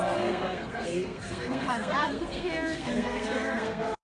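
Several people talking at once: steady, overlapping chatter with no single voice standing out.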